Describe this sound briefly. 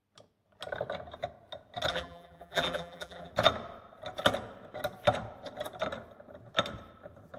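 Bench vise being worked hard by its handle: a run of metallic clicks and squeaks from the screw and sliding jaw.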